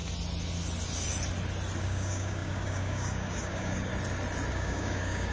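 A truck engine running with a steady low rumble as it comes up the road.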